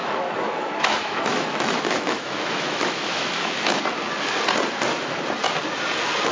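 Aerial firework shells bursting in quick succession, several sharp bangs a second over a continuous crackle.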